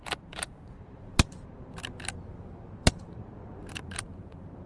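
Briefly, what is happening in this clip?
Suppressed .22 rimfire shots from a Henry lever-action rifle fitted with a SilencerCo Sparrow 22 suppressor.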